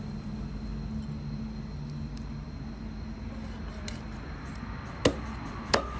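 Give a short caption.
A cleaver chopping through a fish into steaks on a wooden board: about seven sharp knocks, spaced irregularly, some close together.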